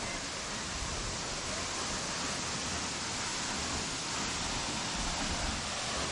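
Steady rush of a waterfall pouring down a cliff into its plunge pool.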